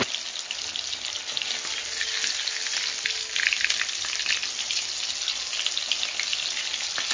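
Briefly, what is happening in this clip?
Chicken pieces deep-frying in hot oil in an iron kadhai: a steady, dense sizzle full of small crackles.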